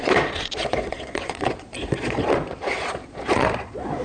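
A small cardboard product box being opened by hand: the sleeve and inner tray sliding apart with rustling of card and paper, and several sharp snaps and knocks of cardboard, the loudest about a third of a second in.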